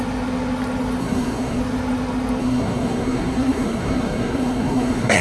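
A man clears his throat once, short and loud, near the end, over a faint steady low hum in the room.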